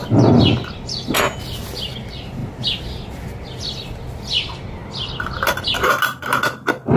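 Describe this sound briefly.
Metal twist-off lids being put on and screwed down onto glass pickle jars.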